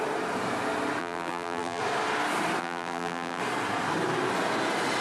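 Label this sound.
ambient noise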